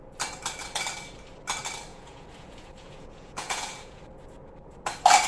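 Small pieces dropped by hand into clear drinking glasses as they are sorted: bunches of clinks with a short glassy ring, coming every second or two, the loudest about four and a half seconds in.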